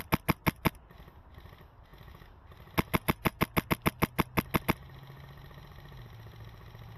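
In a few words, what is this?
airsoft rifle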